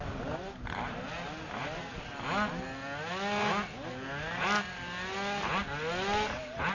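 Two-stroke Minarelli engine of a drag bike being revved in short blips, its pitch rising and falling about once a second.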